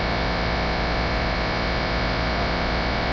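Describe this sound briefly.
Steady electrical mains hum with a hiss, the recording's noise floor, broken by a few faint soft taps.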